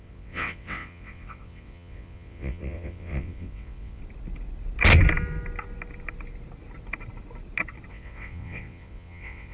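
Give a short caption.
Underwater gear noise heard through a speargun-mounted camera housing.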